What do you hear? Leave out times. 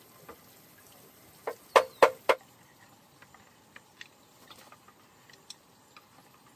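A bamboo bed frame being struck with a wooden mallet, giving hollow wooden knocks.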